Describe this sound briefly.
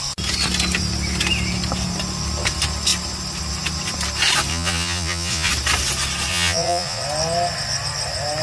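Insects droning steadily in a high band.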